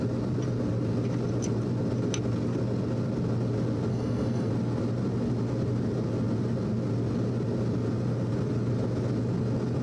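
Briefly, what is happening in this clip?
A steady low mechanical hum from running shop machinery, with a few faint light metal clicks as hand tools are handled.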